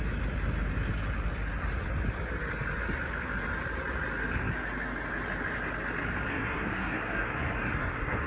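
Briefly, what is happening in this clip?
A vehicle engine idling steadily, with a constant low rumble.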